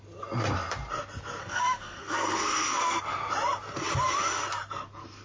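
Heavy gasping and panting, with breath blown out hard through the mouth and a few high whimpers, from people whose mouths are burning after eating an extremely hot chili chip.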